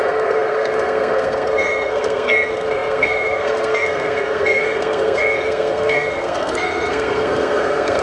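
G-scale LGB model train running with a steady motor and gear hum. From about one and a half seconds in, a high, bell-like ding repeats eight times, a little under a second apart, then stops.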